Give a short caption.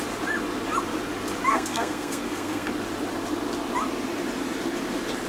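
Twelve-day-old puppies squeaking and whimpering.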